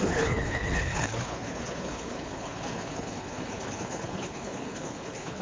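Mahindra 585 DI diesel tractor engine running under load as it hauls a heavily loaded sugarcane trolley along the road, close and loud at first with a wavering whine. After about a second the sound drops to quieter road noise with the engine hum further off, swelling again near the end as the tractor draws nearer.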